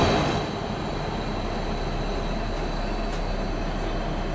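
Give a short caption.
Airbus A330-300 cabin noise on descent into landing: a steady rush of airflow and engine noise with a low rumble.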